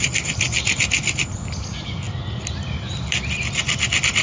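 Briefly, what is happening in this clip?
Stone-pointed hand drill, a stone bit set in asphaltum on a wooden shaft, spun back and forth between the palms so its point grinds into a piece of green stone.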